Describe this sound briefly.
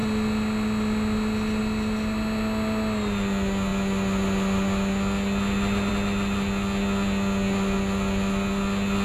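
Electric motor and propeller of a HobbyZone Champ RC plane running steadily with a constant whine, heard from a keychain camera on board the plane.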